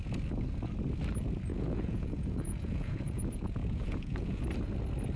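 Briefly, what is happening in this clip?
Mountain bike riding: wind rumbling on the action camera's microphone, with a steady stream of rattles and knocks from the bike going over the ground.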